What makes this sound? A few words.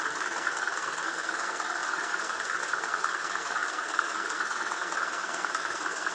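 tractor engine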